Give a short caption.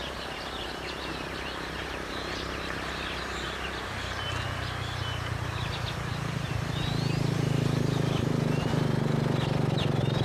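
Small birds chirping here and there over quiet open-field background noise.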